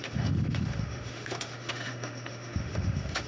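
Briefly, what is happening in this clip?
Scattered light clicks and low rubbing knocks of a plastic emergency-light housing and its cut wires being handled as the old battery is worked loose.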